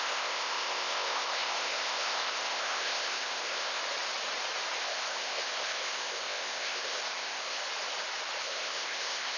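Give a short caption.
Shallow rocky stream with a small cascade, water rushing over the rocks in a steady, loud hiss.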